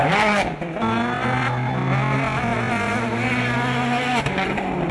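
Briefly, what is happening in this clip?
Citroën DS3 WRC rally cars' 1.6-litre turbocharged four-cylinder engines revving hard as they pass at speed, the pitch climbing and dropping through gear changes.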